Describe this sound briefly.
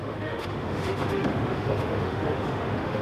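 Steady outdoor background noise: a low, even hum under a noisy rush, with no distinct events.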